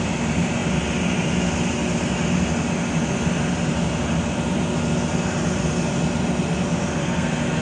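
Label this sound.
air chiller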